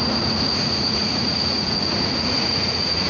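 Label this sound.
freight train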